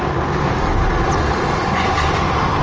Recording of a Saturday afternoon with a distant construction site banging.
Recorded with UNI mics of a Tascam DR100 mk3.
województwo małopolskie, Polska